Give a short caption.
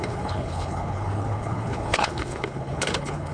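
Wood cracking and snapping in a few scattered sharp cracks.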